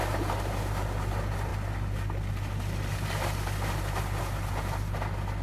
Sint-Annabos, Antwerpen, België - Rivierbank Sint-Anna
[Zoom H4n Pro] Water pipe discharging water into the Schelde, boat passing by.